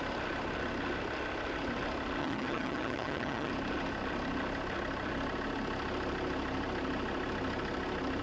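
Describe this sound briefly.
SsangYong Stavic engine idling steadily with its serpentine accessory belt running over the tensioner and pulleys.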